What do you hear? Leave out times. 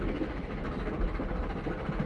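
Steam locomotive running steadily at fast speed, its rapid exhaust chuffs blending into an even, continuous rush, with no whistle.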